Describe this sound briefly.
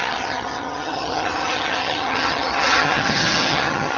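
Model jet aircraft flying overhead, its engine giving a steady high whine that wavers slowly in pitch as it moves across the sky.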